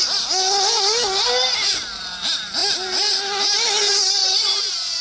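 Hyper 7 RC buggy's motor running with a high buzzing whine, revving up and down as it drives the course, with a dip about two seconds in and a steady high run before it fades near the end.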